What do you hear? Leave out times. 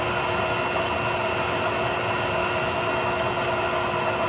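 Homemade oil-burning stove running steadily, its blower forcing air through the pipe into the burning fish oil, giving a constant whir of fan and flame with a steady hum.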